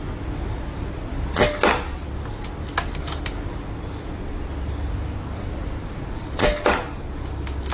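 Two shots, about five seconds apart, from an Evanix Vortex .177 non-regulated PCP air rifle firing 20 gr slugs. Each is a sharp crack with a second, sharper crack a fraction of a second after it, followed by a few faint clicks.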